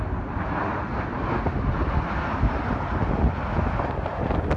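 Jet engines of a Boeing 737 airliner on final approach, passing low overhead as a steady rushing noise. Wind buffets the microphone with a low rumble underneath.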